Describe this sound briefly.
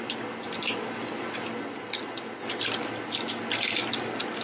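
Metal fork tines tapping and scraping on a plastic cutting board as they crimp the edge of an empanada, in several short clusters of clicks over a steady background hum.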